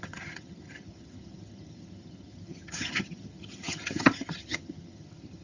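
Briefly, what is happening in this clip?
Pages of a CD booklet turned by hand: paper rustling and sliding in two spells.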